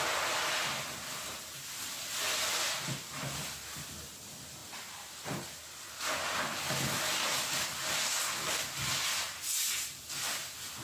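Foam-soaked sponges squeezed and kneaded by hand: wet squishing of the lather in repeated surges, the loudest near the end.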